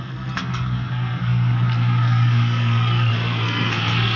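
An engine running steadily with a low drone that swells louder about one and a half seconds in, with a few light metallic clicks over it.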